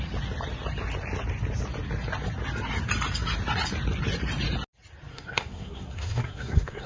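American bully puppy whimpering and panting over a steady low rumble. The sound cuts out suddenly for a moment about four and a half seconds in.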